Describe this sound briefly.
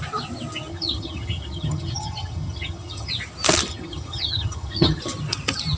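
Small birds chirping faintly in the background.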